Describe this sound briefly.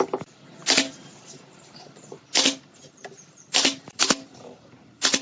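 Pneumatic nail gun firing into a pine table frame.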